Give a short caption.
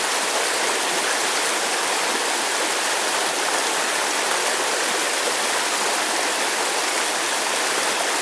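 Shallow rocky stream rushing over boulders as whitewater: a steady, even rush of running water, mostly high with little deep rumble.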